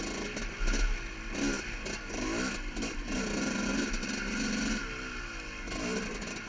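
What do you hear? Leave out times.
Yamaha YZ250 two-stroke single-cylinder dirt bike engine revving up and down with the throttle at low trail speed.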